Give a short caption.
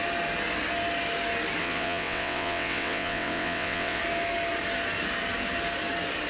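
A short, loud, steady beep tone.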